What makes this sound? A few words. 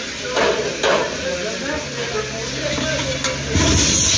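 burner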